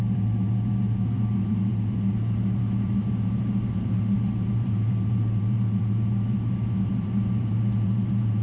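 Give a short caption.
Steady cabin drone of a Boeing 777-300ER in flight.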